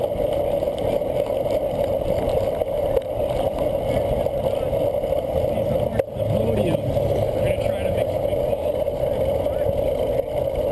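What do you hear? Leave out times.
Wind and riding noise picked up by a handlebar-mounted camera on a cyclocross bike rolling over grass.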